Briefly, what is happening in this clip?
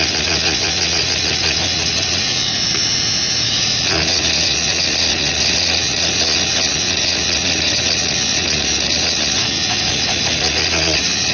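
Permanent-makeup pen machine running with a steady hum while its needle is worked in rapid shading passes over a latex practice skin.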